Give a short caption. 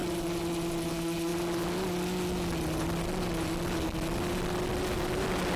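Drone's electric motors and propellers running with a steady hum over a hiss of rushing air, heard close up from the drone's own camera.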